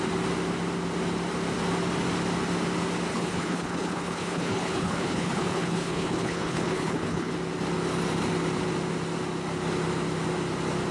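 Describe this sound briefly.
Ducati motorcycle at a steady highway speed, its twin-cylinder engine humming under heavy wind and road noise.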